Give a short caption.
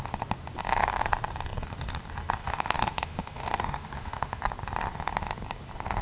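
Fingertips strumming the pins of a paddle hairbrush held right against a furry microphone windscreen.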